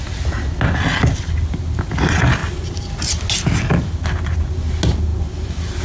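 Stainless steel cat food bowls handled and set down on the floor: a few sharp clicks and knocks spread over several seconds, the loudest about a second in, over a low room hum.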